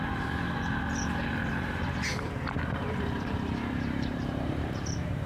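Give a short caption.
Outdoor orchard ambience.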